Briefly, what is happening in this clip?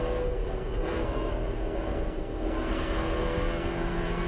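Porsche 944 race car's inline-four engine at racing speed, heard from inside the cabin: the note climbs under acceleration and falls back sharply several times as the car is driven around the track.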